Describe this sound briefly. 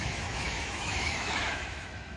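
Trains running through a station: two passes, each swelling into a loud rush of wheel and rail noise with a fast, even clatter.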